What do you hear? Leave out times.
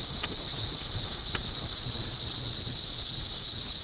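A dense chorus of Brood X 17-year periodical cicadas singing, a steady high-pitched buzz that holds unbroken.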